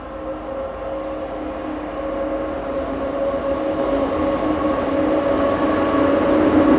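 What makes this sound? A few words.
train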